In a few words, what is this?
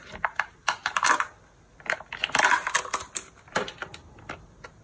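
packaging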